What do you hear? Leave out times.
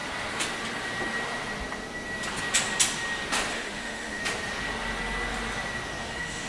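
Manual hand-chain hoist being hauled.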